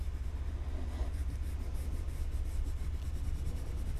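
Green oil pastel scribbling on drawing paper in rapid short strokes, a soft scratchy rubbing as it fills in the edge of a drawn leaf.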